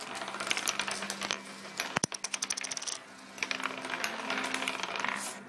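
Wooden nickels spinning and clattering on a wooden tabletop: a dense run of light clicks and rattles. There is a fast, even rattle about two seconds in, a short lull about three seconds in, then more clicking.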